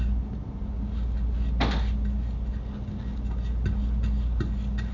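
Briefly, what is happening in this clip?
Small clicks, taps and light scrapes of a metal offset spatula spreading buttercream over a cake layer on a turntable, over a steady low hum.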